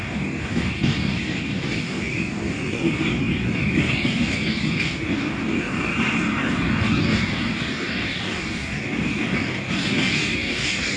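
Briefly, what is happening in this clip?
Freight cars of a manifest train rolling past.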